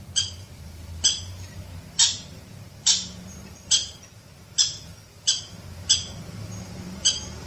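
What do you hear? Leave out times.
Recorded husky puppy squeals played through a smartphone speaker.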